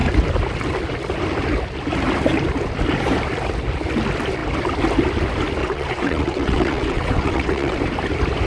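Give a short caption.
Water lapping and splashing steadily against the hull of a small electric boat moving slowly over choppy water.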